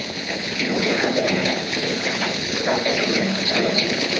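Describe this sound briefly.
Bulldozer pushing stone and dirt: a loud, steady, dense crunching and grinding noise of rock being shoved along under the blade and tracks.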